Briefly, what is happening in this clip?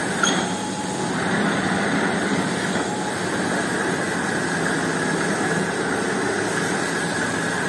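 Carpet-washing machinery running steadily: the electric motor drone of a rug-scrubbing machine and pressure-washer pump, with the hiss of a high-pressure water jet spraying onto the soaked rug. The sound dips briefly a few times.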